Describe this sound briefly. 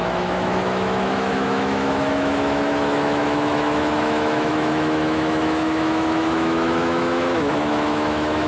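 Yamaha XSR900's inline three-cylinder engine under hard track riding.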